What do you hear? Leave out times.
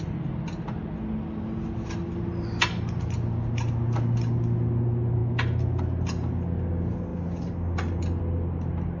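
Scattered sharp clicks and taps.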